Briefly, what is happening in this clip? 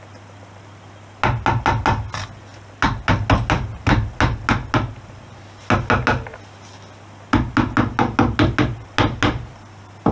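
Soft-faced mallet tapping the aluminium generator side cover of a Honda XL250S engine to seat it on the crankcase. The taps come in quick bursts of about four to six, with short pauses between bursts.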